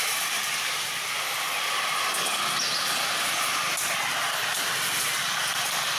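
Steady outdoor background hiss with a few sharp clicks, the loudest about three and a half seconds in.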